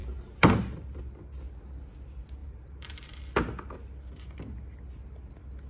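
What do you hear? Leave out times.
Handling knocks at a workbench as a cordless drill and small screws are picked up and set down on the tabletop: several sharp knocks.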